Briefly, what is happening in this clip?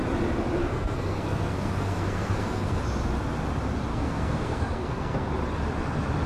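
Road traffic: cars passing steadily.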